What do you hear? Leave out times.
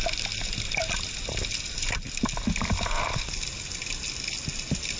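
Muffled underwater sound from a submerged action camera: water sloshing and gurgling around the housing.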